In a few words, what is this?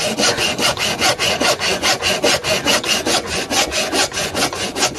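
hand saw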